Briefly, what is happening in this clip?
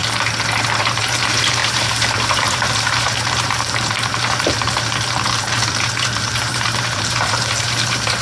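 Hot oil in a deep-fry pot sizzling with a steady hiss and a constant stream of fine crackles around floured chicken tenders just dropped in to fry.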